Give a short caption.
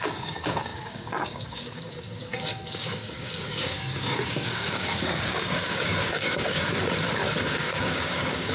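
Red pepper paste cooking in an aluminium pot, stirred and scraped with a wooden spoon.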